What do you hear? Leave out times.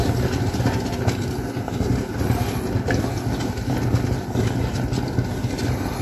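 Wooden spoon stirring and scraping through a thick, creamy curry sauce in a frying pan, with small irregular knocks of the spoon against the pan as the sauce simmers.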